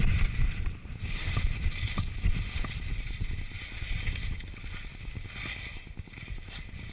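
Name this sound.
skis on snow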